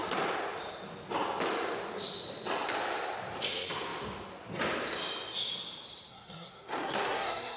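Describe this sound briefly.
Squash rally.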